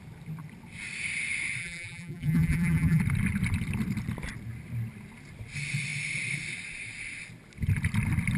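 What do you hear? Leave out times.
Scuba regulator breathing underwater: a hissing inhale through the regulator.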